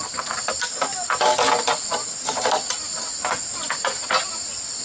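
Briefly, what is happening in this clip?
Insects keep up a steady high buzzing throughout, over scattered knocks and scrapes of hand work on wood.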